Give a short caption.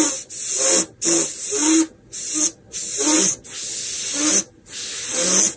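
Airbrush spraying in a long series of short hissing bursts as the trigger is pressed and let go, about two dozen in all.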